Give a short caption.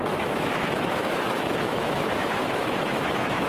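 Steady road and wind noise of a car driving at speed, heard from inside the car.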